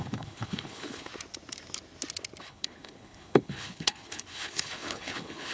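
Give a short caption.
Plastic fuse box and trim panel being handled and fitted into place: scraping and rustling, with sharp clicks and knocks of plastic parts at irregular intervals.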